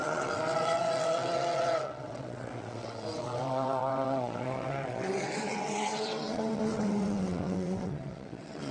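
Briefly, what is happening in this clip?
Several 1600-class rallycross cars racing past, their engines revving hard: the engine notes climb in pitch, drop back at gear changes and throttle lifts, and climb again, over a steady lower engine drone.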